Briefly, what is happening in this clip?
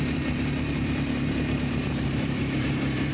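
Honda CRF 250L single-cylinder engine running under way, heard from the bike.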